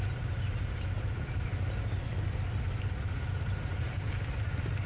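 Steady low rumble with a faint even hiss: outdoor background noise with no distinct event.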